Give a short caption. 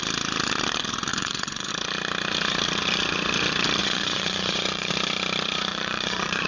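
Racing lawn tractor's small engine running throughout, mixed with many knocks and rattles as the mower bounces over rutted dirt, heard from a helmet camera.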